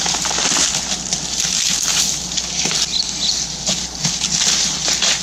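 Dry twigs and deadwood crackling and snapping at irregular intervals, with rustling of undergrowth, as brushwood is gathered by hand.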